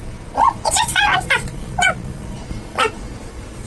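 Several short, high-pitched cries that bend up and down in pitch: a quick cluster about a second in, then one at about two seconds and one at about three seconds.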